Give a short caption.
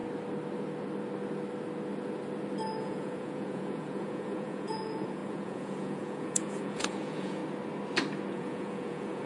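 Steady low machine hum with a faint constant tone.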